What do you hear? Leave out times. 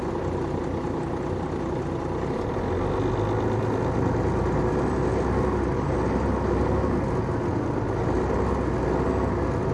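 Detroit Diesel Series 60 diesel engine of an MCI D4000 coach bus running on the road, heard from inside the bus.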